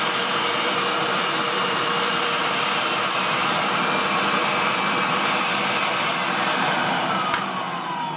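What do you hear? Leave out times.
Sebo Airbelt C3 cylinder vacuum cleaner running steadily at a reduced power setting: a loud, even rush of air with a faint steady whine.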